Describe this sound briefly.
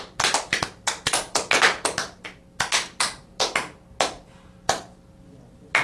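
Hand clapping.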